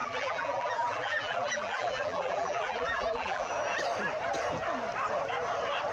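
A large pack of leashed dogs barking, yelping and whining all at once: a dense, continuous din of overlapping excited calls.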